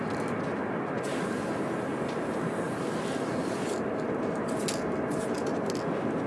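Aerosol spray paint can hissing in bursts of about a second, three times, over a steady rushing background noise.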